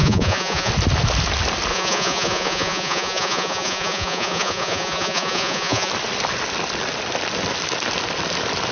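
Vegetables sizzling and steaming in a hot cast-iron kazan: a steady crackling hiss. A few low thumps come in the first half-second.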